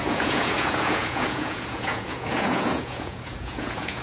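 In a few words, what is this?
backpack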